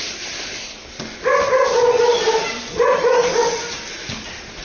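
A dog giving two long, drawn-out whining cries, one about one and a half seconds in and another about three seconds in.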